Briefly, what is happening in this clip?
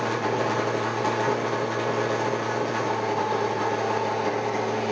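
Pulse-jet thermal fogging machine running with a loud, steady buzzing drone as it blows insecticide fog.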